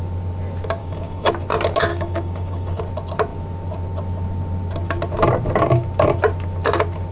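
Small clicks and rustles of a cable and plastic parts being handled, in two clusters: about one and a half seconds in, and again around five and a half to six and a half seconds in. Under them is a steady low hum.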